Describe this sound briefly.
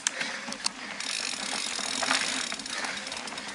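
Mountain bike ridden along a dirt forest trail: tyres hissing over the dirt while the chain and drivetrain rattle, with scattered sharp clicks and knocks from bumps and roots.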